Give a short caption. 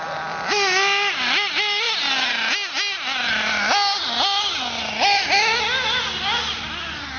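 Losi 1/8-scale nitro RC buggy's Go-Tech .21 two-stroke glow engine, a high-pitched whine that revs up and down again and again. It drops off sharply on the lift-offs and climbs back under throttle.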